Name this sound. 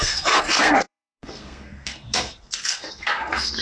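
handsaw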